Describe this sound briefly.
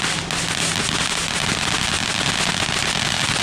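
Crackling fountain firework, the Pyro Predator Jigsaw, spraying a dense, continuous crackle.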